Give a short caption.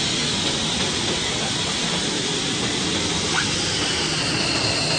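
Jet engines idling on a flight line: a steady high-pitched turbine whine over a rushing hiss.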